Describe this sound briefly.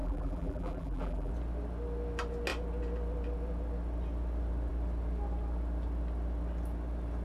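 A steady low hum runs throughout.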